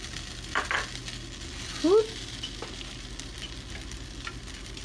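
Egg and cheese on bread sizzling faintly in an oiled frying pan, with fine crackling throughout. There are a couple of light clicks just under a second in and a short rising squeak at about two seconds.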